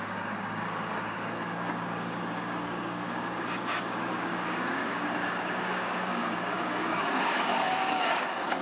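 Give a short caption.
Compact wheel loader's diesel engine working under load as the loader lowers its bucket and drives it into a pile of soil.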